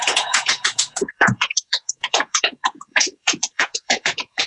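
Open hands slapping the sole of a bare foot in a quick, uneven run of slaps, several a second, to loosen the foot and raise circulation in the toes.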